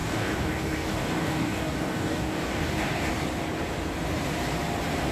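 Waste-shredding and conveyor machinery running with a steady hum and the rush of fine shredded waste pouring off the conveyor chute onto a pile. A short high beep repeats about once a second through the first half.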